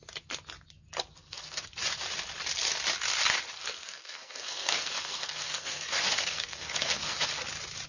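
Clear plastic bag crinkling and rustling in the hands as a cylinder block is unwrapped. There are a few sharp crackles at first, then dense, continuous rustling from about two seconds in.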